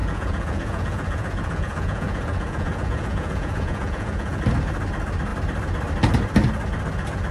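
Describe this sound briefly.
A boat's engine runs steadily with a low rumble, and a few short knocks are heard over it.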